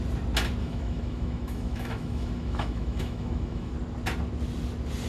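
Sharp metal knocks and clicks from a rackmount drawer's steel top cover and slide rails as they are handled, about seven in all, the loudest about half a second in, over a steady low hum.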